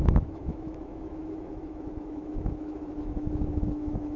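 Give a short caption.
Bicycle rolling on asphalt, heard through a handlebar-mounted camera.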